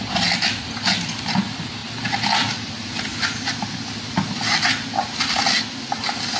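A spoon scraping the soft pulp out of a miracle fruit's hard shell: irregular short scrapes and clicks of the spoon against the shell, the loudest a little under two and a half seconds in.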